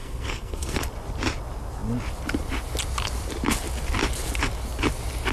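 Someone biting and chewing a Leibniz chocolate biscuit close to the microphone: an irregular string of crisp crunches.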